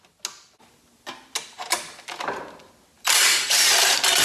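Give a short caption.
Cordless drill/driver whirring in short bursts as it backs screws out of a small generator's plastic recoil starter housing, with clicks and plastic clatter as the housing is worked loose.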